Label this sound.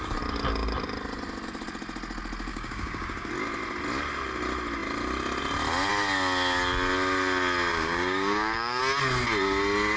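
motorcycle engine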